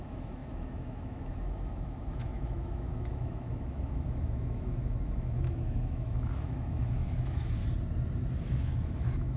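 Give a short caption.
Low rumble of a car's engine and tyres heard from inside the cabin while driving, growing gradually louder.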